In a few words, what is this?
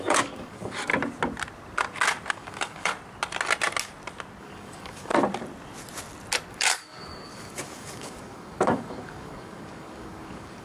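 rifle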